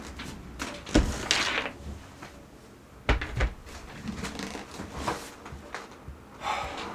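A person moving about in a small room: clothes rustling and several sharp knocks and thuds from handling things, with the loudest knocks about half a second in and again a little past the middle.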